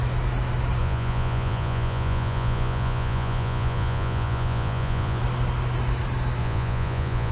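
Steady rushing noise inside an airliner's flight deck in cruise flight, with a constant low hum beneath it.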